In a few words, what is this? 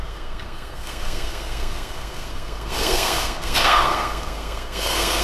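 breathing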